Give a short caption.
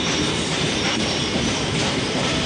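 12-coach EMU local train running along the track, its wheels clattering steadily over the rail joints, with thin high squeals from the wheels.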